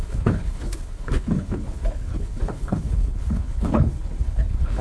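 Small waves slapping irregularly against the side of a rigid inflatable boat, over a steady low rumble of wind. The sound cuts off suddenly near the end.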